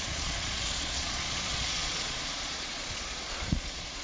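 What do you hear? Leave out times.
Support van's engine pulling away uphill.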